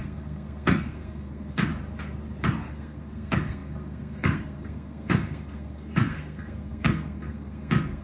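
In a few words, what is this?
ball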